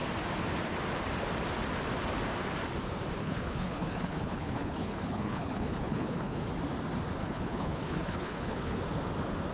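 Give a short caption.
Fast mountain stream rushing over rocks and a small cascade: a steady, even wash of white water.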